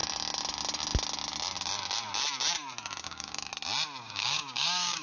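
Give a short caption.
The Rovan Q-Baja RC buggy's new, not-yet-run-in 29cc two-stroke petrol engine runs steadily after starting.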